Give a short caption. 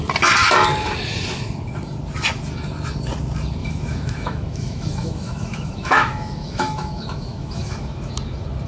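Metal clanks and knocks from steel truss pieces being handled and set down.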